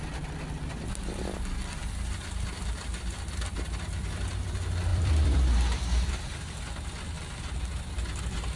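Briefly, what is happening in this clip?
Car interior noise in the rain: a steady low engine and road rumble with a faint hiss of rain on the windscreen.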